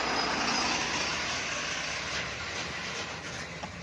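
Truck rumbling and rattling loudly, slowly fading over a few seconds.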